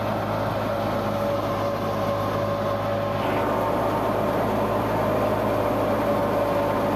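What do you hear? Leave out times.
Belt-driven wheat thresher running at a steady speed off a Fiat tractor's PTO, threshing wheat under load: a loud, constant machine drone with a held whine over it.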